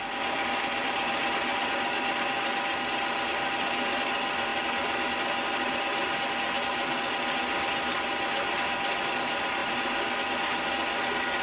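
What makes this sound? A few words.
lathe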